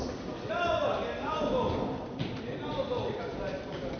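Shouting from ringside during an amateur boxing bout, the voices echoing in a large sports hall over the background din of the crowd.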